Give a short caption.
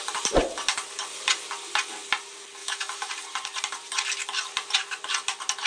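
Sliced onions sizzling as they fry in hot oil in a metal karahi, stirred with a metal spoon that scrapes and clicks against the pan over and over.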